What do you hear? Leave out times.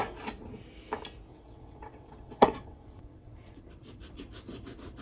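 Kitchen knife slicing garlic cloves on a wooden cutting board.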